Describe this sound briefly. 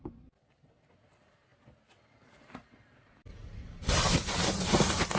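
A car tyre rolling over small objects and crushing them on asphalt.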